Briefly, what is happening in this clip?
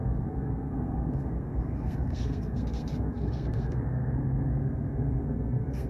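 Steady low rumble with a faint droning hum, typical of distant harbour machinery or ship engines running.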